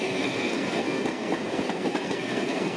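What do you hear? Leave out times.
A diesel-hauled train of passenger coaches passing close by, led by a Class 47 locomotive.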